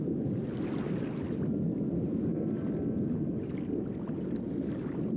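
Underwater ocean ambience: a low, steady rushing wash, with soft swells of higher hiss about half a second in and again near the end.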